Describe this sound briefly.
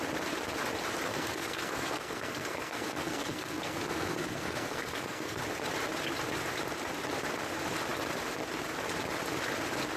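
Steady rain falling, heard from under the roof of an open-sided hut.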